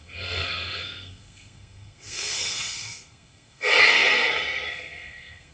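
A woman breathing audibly, three breaths spaced about a second and a half apart; the last, about three and a half seconds in, is the loudest, a sighing exhale.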